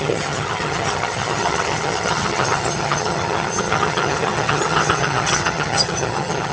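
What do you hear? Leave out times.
Diesel engine of a small Komatsu crawler dozer running steadily as it works its blade among stone fill, mixed with the diesel engine of a loaded dump truck.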